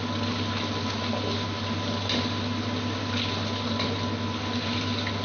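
Chicken wings deep-frying in hot oil in a wok, bubbling and sizzling steadily over a low hum, about five minutes into frying. A few light clicks come as a wire skimmer stirs the pieces.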